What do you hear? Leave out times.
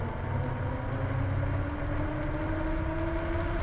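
Lyric Cycles Graffiti e-bike's electric motor whining as it rides at speed.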